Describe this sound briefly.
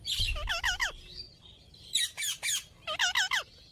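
Indian ringneck parakeets squawking.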